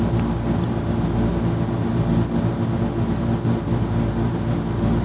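Steady low mechanical hum of a SenoRx EnCor vacuum-assisted biopsy system running its vacuum and probe drive as it takes a breast tissue core.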